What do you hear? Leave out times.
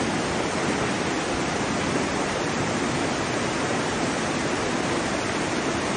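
Steady, even rush of water noise with no rise and fall of separate waves and no breaks.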